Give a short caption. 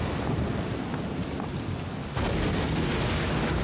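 Heavy rainstorm: dense pouring rain over a low rumble of thunder.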